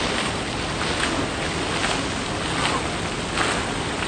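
Water-park fountains and spray features pouring and splashing into a shallow pool, a steady rushing of water.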